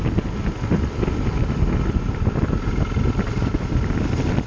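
Wind rushing over the microphone of a motorcycle-mounted camera while riding, with the KTM 640 Adventure's single-cylinder engine running underneath as a steady rumble.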